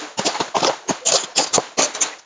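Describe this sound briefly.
Taped cardboard packaging being cut and torn off a motorcycle rim.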